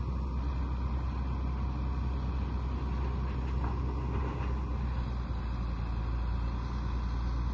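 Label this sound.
bulldozer engine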